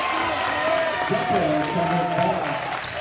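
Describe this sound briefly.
A basketball being dribbled and bounced on a hardwood gym court, with overlapping shouts and talk from players, bench and spectators echoing in the hall.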